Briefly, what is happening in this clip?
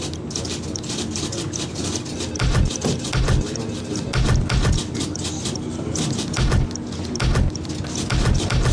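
Manual typewriter keys striking the platen.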